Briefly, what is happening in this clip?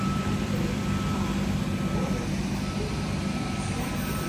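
Comeng V set electric train making a steady low hum with a thin, steady high whine over it.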